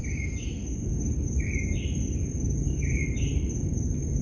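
Night insect chorus: a steady, high-pitched cricket drone, with three short two-step chirps, each stepping up in pitch, about every second and a half.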